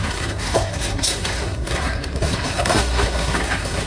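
Plastic wrapping rustling and crinkling as a food processor's plastic-bagged work bowl is lifted out of its box, in small irregular handling noises over a low steady hum.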